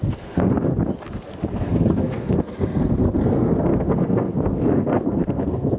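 Mountain wind buffeting the camera microphone in a loud, rough rumble that gusts up about half a second in. Scattered short knocks of hikers' footsteps on rock come through it.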